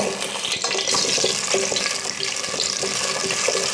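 Hot cooking oil sizzling with a steady hiss as food goes into it, with a few faint clicks.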